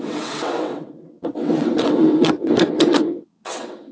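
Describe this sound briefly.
Small magnetic balls snapping together with sharp clicks, several in quick runs, with stretches of softer scraping noise between them as the balls are pushed and slid into place.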